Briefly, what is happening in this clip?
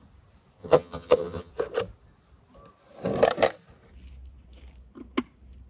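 Pear picking and handling: leaves and branches rustling.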